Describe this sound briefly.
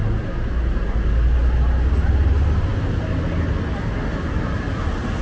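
Downtown street traffic: cars passing close by on the road beside the sidewalk.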